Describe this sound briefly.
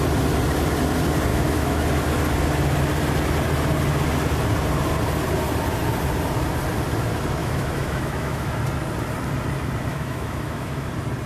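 Tracked GAM combine harvester running steadily while harvesting rice, a continuous engine and machinery drone.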